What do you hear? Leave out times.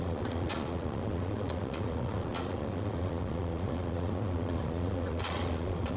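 Scattered clicks and light metallic taps of hand tools on the tubing of a window air conditioner's chassis, over a steady low hum.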